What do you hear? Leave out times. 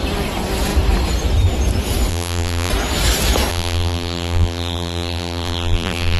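Wind buffeting the microphone in gusts, with songbirds chirping faintly in the background.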